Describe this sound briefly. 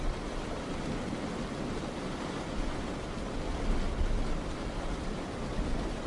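Heavy, steady rain with thunder from a nearby storm.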